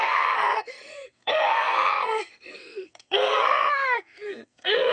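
A high-pitched voice letting out four loud, drawn-out cries of about a second each, the last one sliding down in pitch.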